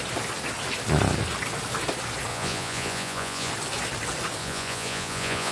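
Steady patter of rain, a dense even crackle of drops.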